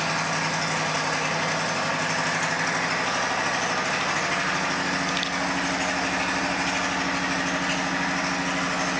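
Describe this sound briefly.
2008 Suzuki Boulevard C90T's 1462 cc V-twin engine idling through aftermarket Cobra exhaust pipes. It comes in suddenly and runs steadily.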